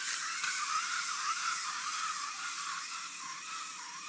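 Small battery motors inside toy Ramone cars whirring steadily, with a slightly wavering whine.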